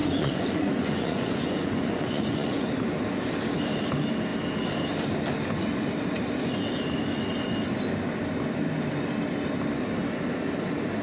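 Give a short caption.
New York City Subway G train heard from inside the car as it runs into a station and slows to a stop: a steady rumble of wheels on rail.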